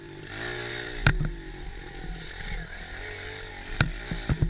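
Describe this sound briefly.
Minibike engine running under load, its pitch rising and falling as the throttle opens and closes.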